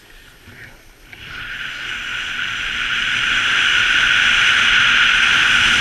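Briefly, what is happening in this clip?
Snowboard sliding down groomed snow.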